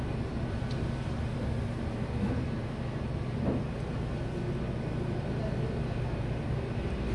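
Steady low background rumble with a faint constant hum.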